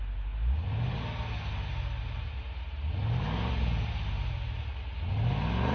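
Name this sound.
car exhaust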